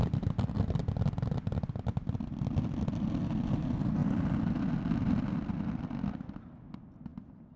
Fireworks: July 4th 2012, Eleanor Tinsley Park, Houston Texas - Fireworks: July 4th 2012 @ Eleanor Tinsley
Excerpt from Houston's Fourth of July spectacle. Recorded from a very sparsely populated vantage point. Bombs bursting in air, etc. Pretty much just us hooting and hollering, helicopters, distant soundsystem blaring top 40 tunez.
Church Audio CA-14 omnis mounted to glasses > Tascam DR100 MK-2
TX, USA, 4 July 2012